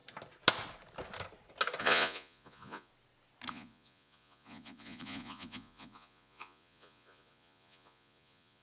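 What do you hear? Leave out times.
Broth being ladled from a slow cooker into a ceramic mug: liquid pouring and dripping, with irregular short knocks of the ladle against the pot and mug.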